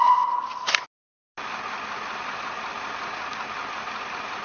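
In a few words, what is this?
siren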